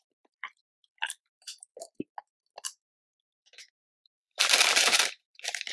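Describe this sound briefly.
Dry toasted bread being bitten and chewed in short, scattered crunches.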